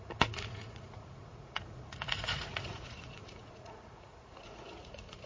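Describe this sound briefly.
Light clicks and knocks of a Cherylon handheld car vacuum's stainless dust canister being opened and handled.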